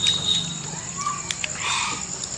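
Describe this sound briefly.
Close eating sounds of whole grilled chicken torn and chewed by hand: wet chewing and smacking with scattered sharp clicks as the meat is pulled apart.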